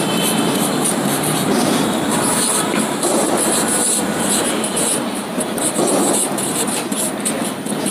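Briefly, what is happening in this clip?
Marker pen writing on a whiteboard: a run of short, faint scratchy strokes as words are written out.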